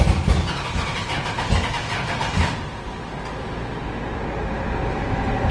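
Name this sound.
car engine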